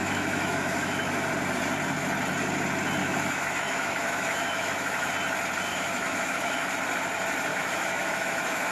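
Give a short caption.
Wood-Mizer portable sawmill with its Kubota diesel engine running steadily, a hum of several held tones.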